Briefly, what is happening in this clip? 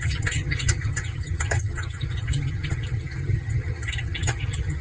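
Prairie dog chewing a piece of watermelon: faint, wet smacking and clicking bites, scattered irregularly.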